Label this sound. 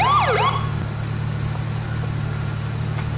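police siren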